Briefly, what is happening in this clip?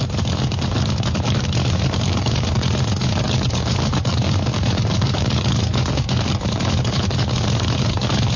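Supercharged nitromethane-burning V8 of a Top Fuel hydroplane drag boat idling: a loud, steady low rumble that never revs up.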